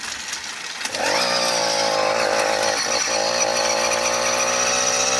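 Small two-stroke motorized-bicycle kit engine catching about half a second in as it is bump-started by letting out the clutch while rolling, then running steadily with a buzzing note. Before it fires there is only wind and rolling noise.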